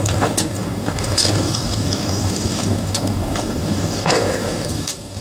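Wood campfire crackling, with scattered sharp pops; the loudest comes a little after four seconds in.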